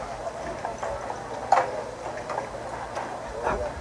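Scattered light clicks and knocks, a sharper one near the middle, with faint voices in the background.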